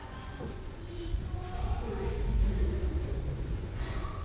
takasaki, ballet studio
inside the 2nd floor of the takasaki ballet studio. a class of young students rehearsing a chorus with their teacher - background the permanent wind of the aircondition and steps in the floor
international city scapes - social ambiences and topographic field recordings